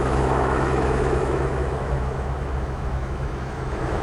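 Helicopter running steadily while it carries an underslung concrete hopper: a low, even hum under a hiss, easing slightly toward the end.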